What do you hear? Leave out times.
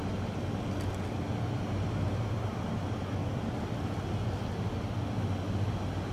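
Steady low hum of a standing JR 205-series electric train's onboard equipment: an even drone that does not change.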